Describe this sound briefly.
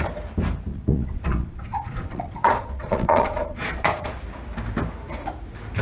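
Ring-tailed lemurs scampering and jumping about on wooden perches and a wood-chip floor in a small room: irregular knocks, scuffs and patters.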